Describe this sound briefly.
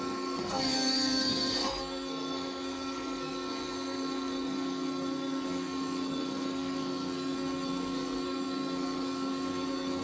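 Hydraulic power unit of a 2000 Accurpress 7606 60-ton CNC press brake running with a steady hum.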